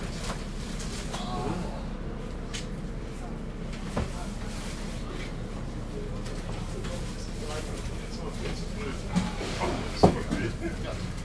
Altstadt-Süd, Köln, Deutschland - Wir haben genug gestanden heute
Riding home in the tram in the evening after a visit to the pub with colleagues.
Cologne, Germany, 1 March